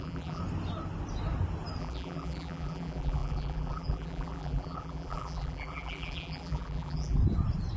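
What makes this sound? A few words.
birds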